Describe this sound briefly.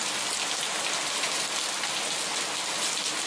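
Heavy rain falling on paving slabs and lawn.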